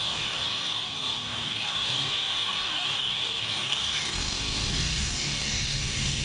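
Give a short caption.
Angle grinder with a cut-off wheel cutting through automotive sheet steel, a steady high whine with a grinding hiss.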